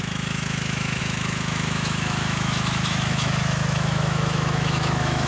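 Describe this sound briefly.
Riding lawn mower engine running steadily as the mower drives across the lawn towing a loaded dump cart.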